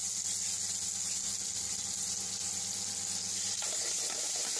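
Onion, green pepper and curry powder sizzling in oil in a frying pan, a steady hiss over a steady mechanical hum.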